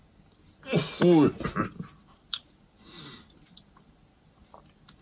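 A man's short, loud wordless groan about a second in, a reaction of distaste to a swallow of harsh-tasting rum, followed by smaller mouth sounds. There is a light tap about two and a half seconds in as the shot glass is set down on the table.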